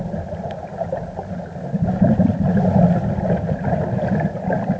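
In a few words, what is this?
scuba bubbles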